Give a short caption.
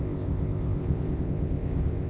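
Steady road and engine noise heard from inside a moving car's cabin, a low even drone with no distinct events.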